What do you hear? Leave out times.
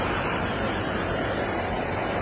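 Steady, loud rush of wind and sea on a vessel's open deck, with the low hum of the ship's engines underneath.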